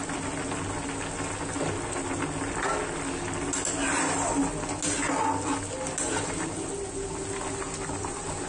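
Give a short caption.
A spatula stirring and scraping in a kadai of simmering vegetable curry, among clanks of cookware and an aluminium lid.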